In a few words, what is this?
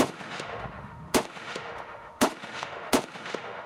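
rifle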